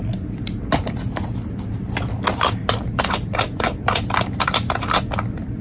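Irregular small clicks and crackles of a candle and its packaging being handled and opened, with one sharper click about a second in.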